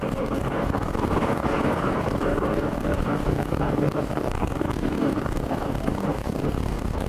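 Car cabin sound of a car on the move, picked up by a dashcam: steady engine hum and tyre-on-road noise as the car gathers speed. A single light click comes late on.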